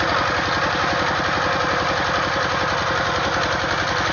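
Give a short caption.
Single-cylinder diesel engine of a two-wheel walking tractor running steadily as it pulls a loaded trailer, with a rapid, even chugging.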